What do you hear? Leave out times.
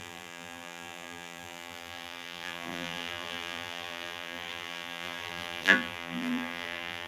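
Boiled rice being stirred into frying vegetables in a steel pot with a wooden spoon: a soft, steady sizzle and scraping, with a few knocks of the spoon against the pot.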